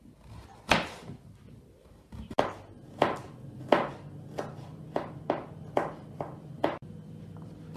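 Kitchen knife chopping peeled potatoes on a wooden cutting board: about a dozen sharp chops at an uneven pace, starting about half a second in.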